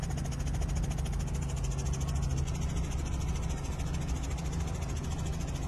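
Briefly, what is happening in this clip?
Helicopter engine and rotor noise heard inside the cabin.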